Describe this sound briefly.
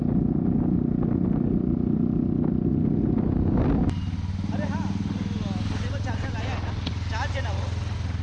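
Royal Enfield motorcycle riding at road speed, its engine note half-buried under heavy wind rumble on the microphone.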